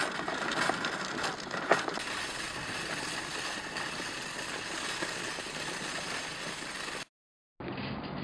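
Shopping cart being pushed along a snow-packed road: a steady rattle of the wheels and wire basket, with a few sharper clicks near the start. It cuts off abruptly near the end and gives way to a faint low hum.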